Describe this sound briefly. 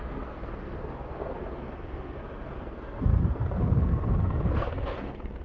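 Wind buffeting the microphone as a steady low rumble.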